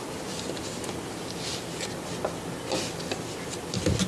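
Hands working masking tape onto a frosted 3D-printed plastic part: faint rustling of the tape with a few light clicks and taps of fingers on the plastic, a little cluster of them near the end.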